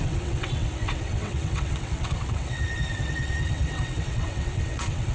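Light clicks and taps of small parts being handled and fitted into the plastic motor housing of a dismantled Makita HR2470 rotary hammer, with a sharper click about four and a half seconds in. A steady low hum runs underneath.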